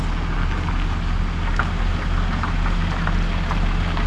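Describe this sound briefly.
Tow truck's engine running steadily at a constant low hum.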